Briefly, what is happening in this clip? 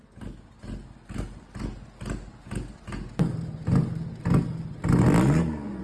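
Gravely JSV3000 side-by-side's diesel engine, run bare on the bench through a tall upright exhaust stack, being revved by hand in quick repeated throttle blips.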